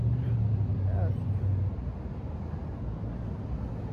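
City street traffic noise, with a vehicle engine's low hum that fades out about halfway through.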